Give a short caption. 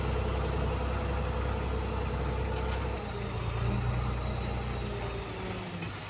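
Big diesel engine of a heavy earthmoving machine working under load.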